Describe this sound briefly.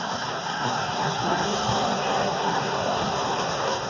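Water spraying steadily from a garden hose nozzle and pattering on grass.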